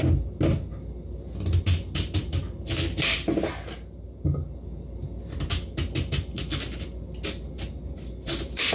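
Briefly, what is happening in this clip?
Kitchen knife cutting a peeled sweet potato on a wooden cutting board: the blade knocks through onto the board in irregular strokes, some single and some in quick runs of several with short pauses between.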